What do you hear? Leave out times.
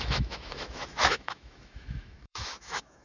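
A hiker's snowshoe footsteps on snow.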